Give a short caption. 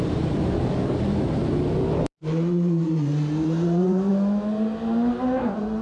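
Racing superbike engines revving hard as the bikes accelerate away, the pitch climbing and dropping back again and again with each gear change, several bikes overlapping.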